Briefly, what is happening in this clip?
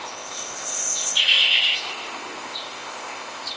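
Several songbirds singing and calling in the trees: bursts of fast trills, short chirps and high whistled notes coming and going throughout.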